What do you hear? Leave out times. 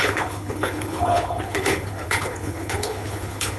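Metal spoon stirring wet batter in a glass bowl, clinking and scraping against the glass in irregular clicks.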